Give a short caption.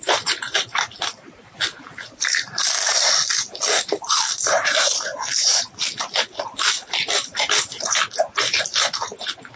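Close-miked eating sounds: crunchy bites and chewing of crisp fried fish, a dense run of irregular crackles and clicks.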